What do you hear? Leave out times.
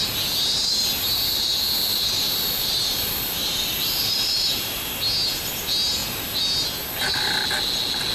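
Robust cicadas (minmin-zemi, Hyalessa maculaticollis) singing in a tree: a high, pulsing chorus that goes on with short breaks.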